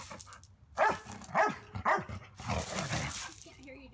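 Dog barking in play, three sharp barks in quick succession about half a second apart, followed by about a second of rough scuffling noise.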